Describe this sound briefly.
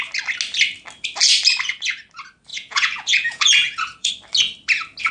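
Budgerigar warbling.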